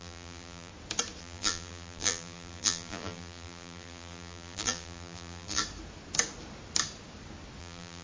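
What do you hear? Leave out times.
Small PCB relays clicking sharply as they switch on and off under a PIC microcontroller's control: about two dozen single clicks at uneven gaps, some in quick pairs.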